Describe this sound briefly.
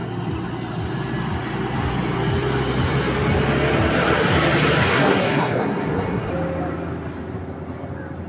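A heavy, loaded goods truck driving past close by on the road.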